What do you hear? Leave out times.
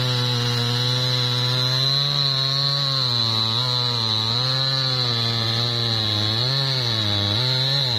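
New West 628 two-stroke chainsaw cutting into the trunk of a lamtoro (leucaena) tree near its base, the engine held at high revs with its pitch wavering under the load of the cut.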